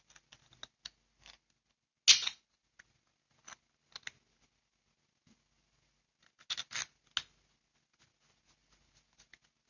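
3D-printed plastic ball-head parts clicking and scraping against each other as they are handled and fitted together, with the printed screw pushed into its hole and turned. One sharp click comes about two seconds in, and a quick run of clicks comes around six and a half seconds in.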